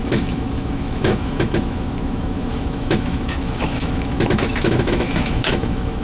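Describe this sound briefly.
Bonsai scissors snipping twigs off a Korean hornbeam bonsai.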